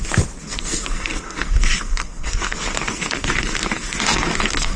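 Crinkling and rustling of roof sheeting and a blanket being pulled and handled, a dense run of small irregular crackles.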